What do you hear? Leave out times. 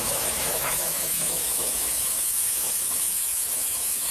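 Pressure washer's high-pressure jet spraying onto a truck's painted steel side box and tyre: a steady, loud hiss of water spray.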